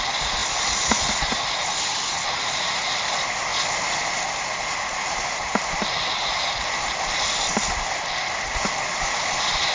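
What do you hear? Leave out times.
Steady rushing noise of a bicycle being ridden over rough off-road ground.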